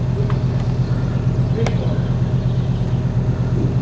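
Small metallic clicks of steel engine parts being handled as a pin is fitted through a sleeve operating lever, the sharpest just under two seconds in, over a steady low hum.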